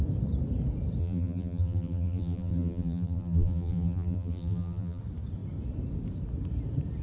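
Distant thunder rolling and slowly fading away, a deep low rumble. Faint bird chirps come through above it.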